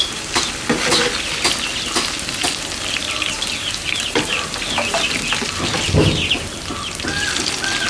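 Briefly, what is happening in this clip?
Masala-coated cauliflower deep-frying in hot oil in a wok: a steady sizzle, with occasional clinks and scrapes of a metal slotted spoon and a perforated steel strainer against the pan.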